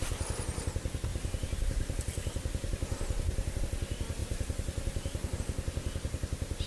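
A small motor running steadily, a low, fast, even pulsing, with faint high chirps from birds over it.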